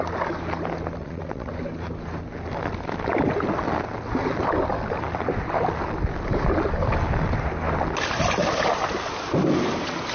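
Kayak paddle strokes dipping and splashing in lake water, a few seconds apart, over a steady low background of water and wind.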